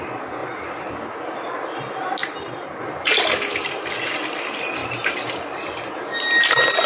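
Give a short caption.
Water pouring and splashing into a stainless steel pot from a small pump's plastic outlet tube, a steady splash that swells louder several times.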